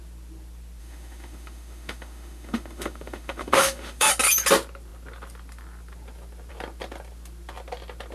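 Hard plastic clicks and clatter as a tape reel is worked out of an opened VHS cassette shell, with a loud rattling scrape about three and a half seconds in and lighter clicks later.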